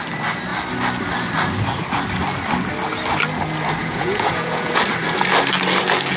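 Hoofbeats of a Paint horse gelding loping on a sand arena, irregular and getting louder from about halfway in as the horse comes close.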